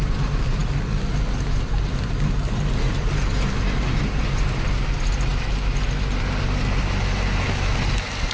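Ashok Leyland 1214 truck's diesel engine running steadily at cruise, heard from inside the cab with road noise. Near the end the engine note drops and the sound becomes quieter.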